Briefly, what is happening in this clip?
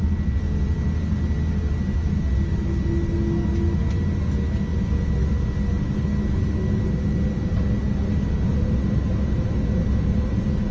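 Airbus A350-900's Rolls-Royce Trent XWB engines heard from inside the cabin: a low rumble.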